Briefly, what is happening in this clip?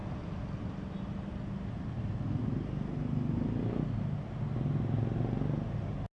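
Road traffic running past close by.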